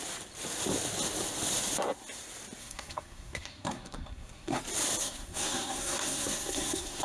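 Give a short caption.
Rummaging through rubbish in a dumpster: crinkling plastic bags and an irregular run of knocks and clatters as items are shifted and sorted.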